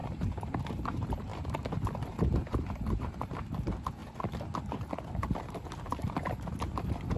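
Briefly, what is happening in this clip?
Hooves of several walking horses clip-clopping on a dirt and gravel road, a steady overlapping patter of footfalls.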